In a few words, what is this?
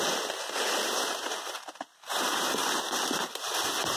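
rustling leaves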